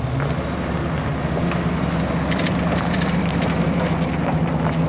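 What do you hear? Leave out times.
Ford Super Duty bucket truck's engine running steadily as the truck is driven about.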